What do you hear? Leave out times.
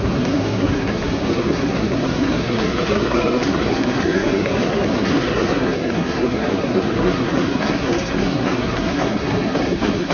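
Freight train cars, tank cars and covered hoppers, rolling steadily past, their steel wheels clickety-clacking over the rail joints with a continuous loud rumble.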